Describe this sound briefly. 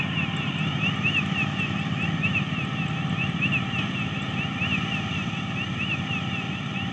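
Steady drone of heavy construction machinery running.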